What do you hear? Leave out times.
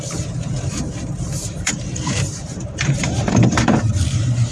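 Low, steady rumble of a Nissan Navara pickup heard from inside the cabin as it rolls slowly to a stop.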